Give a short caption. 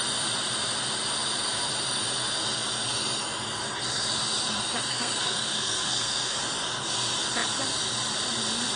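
Dental suction tip running in the patient's mouth: a steady hiss of suction.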